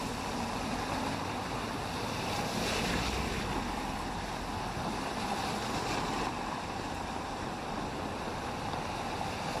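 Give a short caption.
Steady hiss of rain and tyres on a wet street, swelling briefly a couple of times as vehicles pass.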